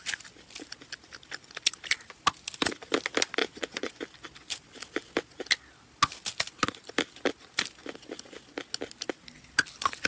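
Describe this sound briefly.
Close-miked biting and chewing of school chalk: dense, crisp crunching and crumbling clicks.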